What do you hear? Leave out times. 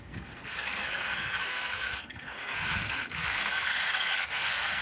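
Toy remote-control monster truck's electric motor and gears whirring as it drives over snow, in bursts: a short run, a lull.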